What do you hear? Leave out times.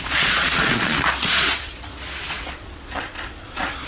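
A dancer's body and bare feet brushing and sliding on foam floor mats.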